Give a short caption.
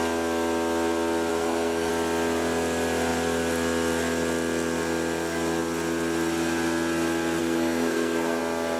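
Kimla CNC machine cutting a gasket sheet with its oscillating knife: a steady, loud mechanical hum with several constant tones, unchanging as the knife traces the outline.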